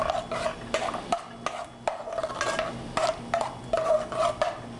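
A metal spoon scraping and clinking around an aluminium saucepan as cream is stirred into a white sauce, in a quick, uneven series of strokes, about two or three a second.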